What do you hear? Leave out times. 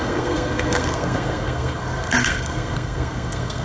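Soft, wet mouth sounds of a person eating macaroni and cheese off a fork, with a couple of light clicks.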